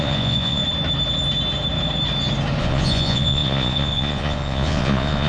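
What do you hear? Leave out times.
A steady mechanical rumble with a continuous high-pitched whine over it, running without a break.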